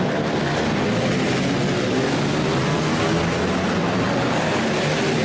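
Several dirt-track racing motorcycles running together on an indoor flat track, their engine notes rising and falling as the riders work the throttles, echoing in a large hall.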